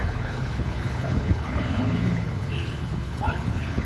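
Outdoor background noise: a steady low rumble with faint voices, and a few short high chirps in the second half.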